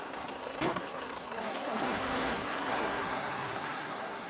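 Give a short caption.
Police jeep engine running steadily.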